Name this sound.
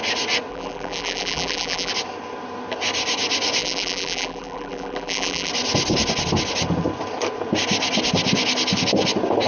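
sandpaper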